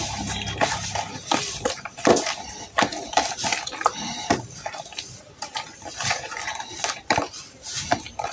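Hands mixing pancake batter in a plastic bowl: faint, irregular wet squelches and small knocks, with one sharper knock about two seconds in.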